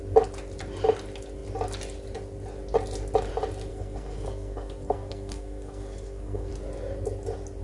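Irregular soft taps and squishes of hands rolling and coiling oiled, stuffed dough against a glazed clay bowl, over a steady low hum.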